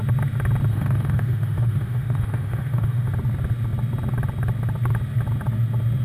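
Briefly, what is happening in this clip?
Piper PA-31-350 Navajo Chieftain's twin turbocharged six-cylinder engines running at low power, heard from inside the cockpit as a steady low drone.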